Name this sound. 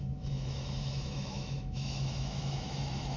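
breathing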